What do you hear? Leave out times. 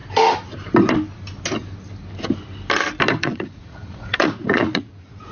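Sharp taps and clicks as a steel square and pencil are set down and worked over wooden boards to mark them out.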